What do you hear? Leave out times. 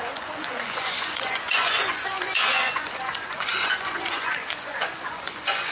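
Close handling of a plate of tacos while eating: scattered sharp clicks and scrapes of plate and cutlery near the microphone, over faint background voices.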